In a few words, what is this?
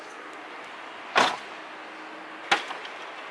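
car door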